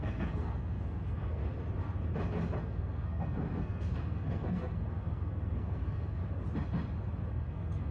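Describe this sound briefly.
KiHa 126 series diesel railcar running at speed, heard from inside the car: a steady low engine and running rumble.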